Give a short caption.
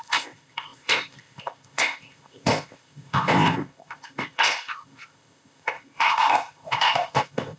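Hands opening a trading-card box and handling the cards in clear plastic cases and their packaging.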